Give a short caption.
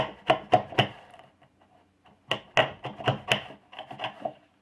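A hand chisel pares and scrapes soft wood in short strokes, lifting curled shavings.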